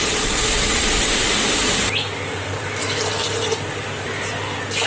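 Water pouring in a stream into an open aluminium pressure cooker onto spiced, fried rice and lentils, stopping about two seconds in. A few faint clicks and splashes follow.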